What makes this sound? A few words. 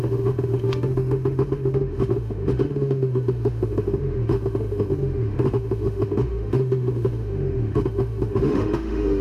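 snowmobile engine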